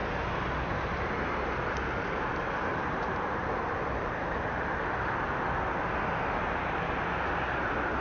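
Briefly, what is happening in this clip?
Freight train of autorack car-carrier wagons rolling past at steady speed.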